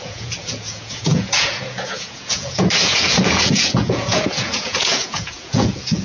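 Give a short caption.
Red fox scrambling and pouncing on straw bedding while chasing a tennis ball.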